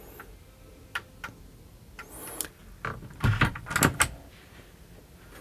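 Light clicks and wooden knocks, then a louder cluster of knocks and thumps about two and a half to three and a half seconds in, as a wooden cabin locker door is handled and a hinged set of wooden stairs is lifted up.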